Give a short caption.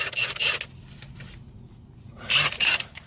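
Wrench and socket working on the strut bolts at the steering knuckle: metallic clinks and rattles in a series of short bursts.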